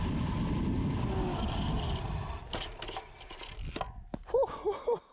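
Wind rushing over the microphone of a road bike ridden fast, dying away about halfway through as the bike is braked hard to an emergency stop. A few clicks and knocks follow, then several short squeaks near the end.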